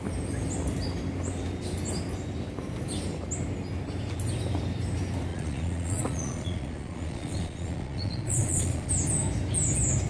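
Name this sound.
bird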